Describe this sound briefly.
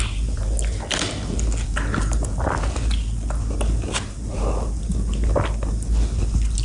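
Close-miked mouth sounds of someone eating ice cream with cookie pieces in it: chewing, lip smacks and many sharp, irregular clicks.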